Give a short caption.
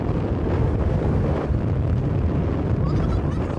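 Steady wind buffeting on the microphone mixed with engine and road noise from a moving vehicle, heaviest in the low end and unbroken throughout.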